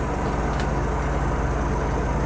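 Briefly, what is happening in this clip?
Fishing boat's engine and line-hauling gear running with a steady drone.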